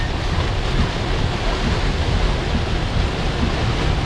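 Heavy rain falling on a car's roof and windshield, heard from inside the cabin as a steady, dense hiss.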